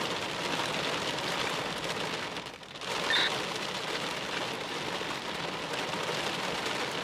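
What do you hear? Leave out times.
Heavy thunderstorm rain pelting a car's roof and windshield in a steady, dense rush.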